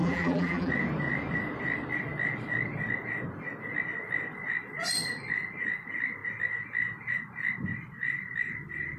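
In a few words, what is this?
cricket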